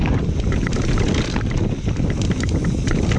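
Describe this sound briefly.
Wind buffeting the microphone of a camera on a mountain bike riding fast downhill, a heavy steady rumble. Under it the tyres and bike rattle and clatter over a rough dirt trail, with many small knocks.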